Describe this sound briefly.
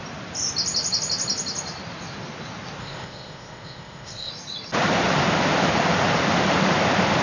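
Siberian blue robin singing.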